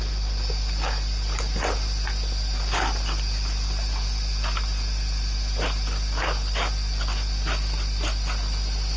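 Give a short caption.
Steady high-pitched drone of insects, with a dozen or so short crackles of dry leaf litter being rustled and stepped on.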